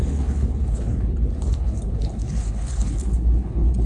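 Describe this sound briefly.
A hand squishing and smearing thick wet mud against cloth, a continuous wet squelching with scattered small sticky clicks.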